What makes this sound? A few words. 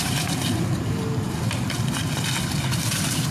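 rustling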